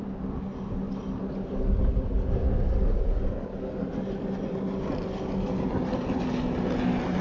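Jet ski engine running steadily as it passes on open water, its hum growing a little louder toward the end. Wind buffets the microphone with a low rumble from about one and a half to three and a half seconds in.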